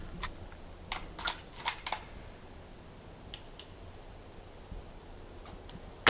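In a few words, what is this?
rifle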